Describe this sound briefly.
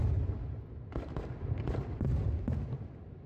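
Aerial firework shells bursting one after another.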